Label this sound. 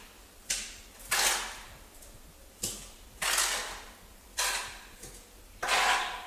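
trowel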